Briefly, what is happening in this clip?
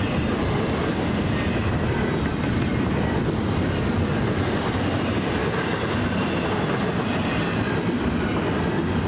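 Train cars rolling steadily past on the rails, a continuous clattering rumble of wheels on track with faint wheel squeals here and there.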